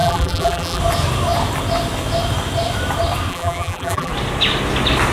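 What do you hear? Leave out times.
Small birds chirping in repeated short calls over a steady low background hum.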